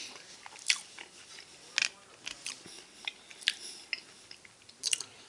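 Close-up mouth sounds of a person chewing a mouthful of Mexican rice and beans, with sharp wet clicks and smacks about once a second.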